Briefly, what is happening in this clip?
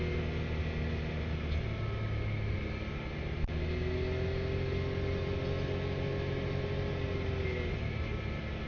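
Can-Am Maverick X3 side-by-side's turbocharged three-cylinder engine running while driving along a gravel trail. Its pitch rises and falls several times as it speeds up and eases off.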